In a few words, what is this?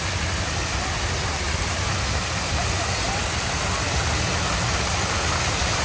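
fountain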